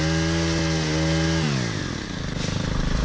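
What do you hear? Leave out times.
Stihl KM90R's small 4-MIX engine driving an articulating hedge trimmer attachment: idling.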